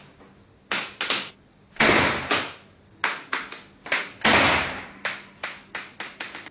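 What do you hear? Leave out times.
WE Glock 33 Advance 6mm gas-blowback airsoft pistol firing dozens of sharp shots.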